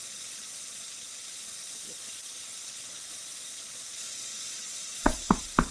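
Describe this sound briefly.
Kitchen mixer tap running into a stainless steel sink while hands are rinsed under the stream: a steady hiss of water.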